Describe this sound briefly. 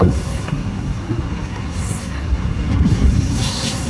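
Diesel truck engine (6.7 Cummins inline-six) running steadily under the boom's hydraulics while the Altec AT37G boom is worked from the lower controls.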